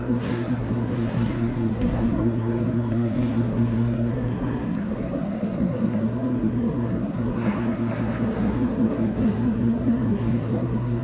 Soundscapes > Indoors
Fan Ventilator Engine - Biennale Exhibition Venice 2025
The sound of the engine of a ventilator fan Sound recorded while visiting Biennale Exhibition in Venice in 2025 Audio Recorder: Zoom H1essential
field-recording, museum, engine, exhibition, fan, ventilator, biennale, rotor, noise, industrial, machine